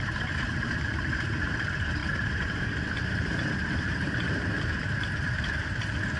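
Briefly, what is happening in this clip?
Engines of a large pack of cruiser and touring motorcycles idling and running at low speed in a steady, continuous rumble, swelling a little now and then as bikes pull forward.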